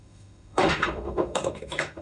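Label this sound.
perfume spray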